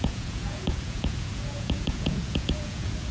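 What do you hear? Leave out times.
Stylus tip tapping and clicking on a tablet's glass screen while handwriting: about a dozen faint, sharp, irregular clicks.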